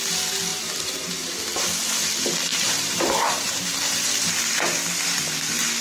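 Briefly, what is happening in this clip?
Oil sizzling in a nonstick pan as boiled potatoes are stirred into fried onions and tempering with a spatula.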